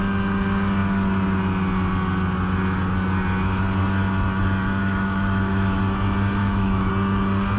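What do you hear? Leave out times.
Polaris snowmobile engine running under steady throttle.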